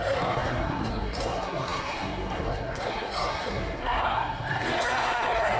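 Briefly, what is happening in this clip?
A basketball being dribbled on a hardwood court during a game in a gymnasium, with short sharp bounces and knocks over the indistinct voices of players and the crowd.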